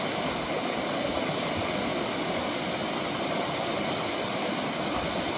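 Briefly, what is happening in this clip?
River rapids: a strong current pouring over a low ledge and churning into whitewater, a steady rushing of water.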